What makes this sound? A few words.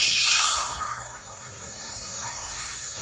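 insects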